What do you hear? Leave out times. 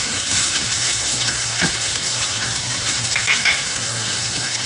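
Ground beef and diced onion sizzling in a stainless steel frying pan, being stirred with a wooden spoon, over a steady low hum.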